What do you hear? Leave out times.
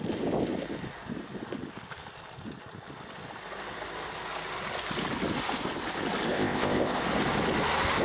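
A four-wheel-drive Hyundai SUV's engine and tyres working through deep, muddy ruts, growing steadily louder as it approaches and passes close by. Wind buffets the microphone.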